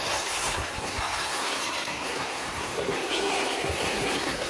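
Rushing river water around an inflatable raft in a steady, even wash, with wind on the microphone and a few faint splashes.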